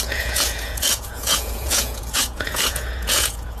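Hand-twisted salt grinder grinding salt over raw steaks: a dry, crunching rasp with each turn, about two to three strokes a second. The grind is fine.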